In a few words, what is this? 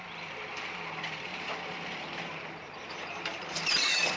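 car engine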